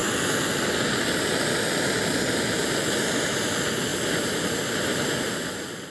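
Small backpacking stove burner running steadily under a lidded pot, a constant rushing hiss that stops abruptly at the end.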